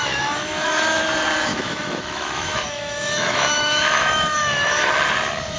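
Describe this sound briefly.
Align T-Rex 600 Nitro radio-controlled helicopter's glow engine and rotor whine in flight. The pitch swings up and down again and again through 3D aerobatic manoeuvres.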